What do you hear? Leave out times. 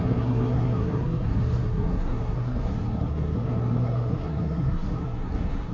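City bus heard from inside the cabin while riding: a steady low rumble of engine and road noise, with a few light rattles or clicks.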